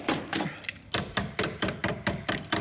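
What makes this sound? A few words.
hammer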